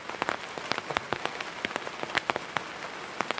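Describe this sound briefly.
Heavy rain falling steadily, a dense hiss crowded with sharp individual drop hits.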